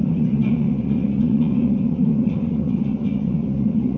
Isle of Islay, UK - wind in the wires
A pair of contact mics (to Olympus LS 14) secured to the fence line of Gruinart Reserve on a late May evening.
22 May 2018